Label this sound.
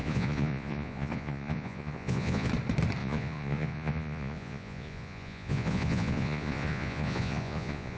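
fireworks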